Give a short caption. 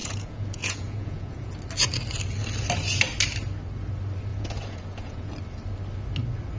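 Small toy cars handled and set down on a hard floor.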